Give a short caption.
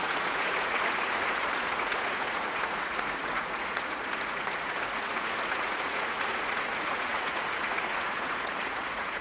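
Concert-hall audience applauding.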